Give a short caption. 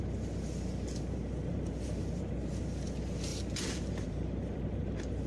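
Opel Y20DTH 2.0-litre four-cylinder turbodiesel idling steadily while it warms up after a cold start in frost. A few short knocks and clicks sound over the idle.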